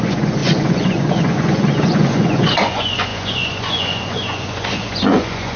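A steady low rumble that cuts off abruptly about two and a half seconds in. After it, short high bird chirps, a few in a row, over faint outdoor background.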